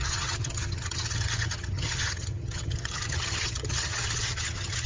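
Steady low engine drone inside a vehicle, with irregular crinkling and rustling noise over it.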